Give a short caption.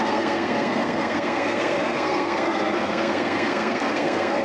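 Off-road motorcycle engine running steadily under load on a stony dirt track, its revs rising and falling several times.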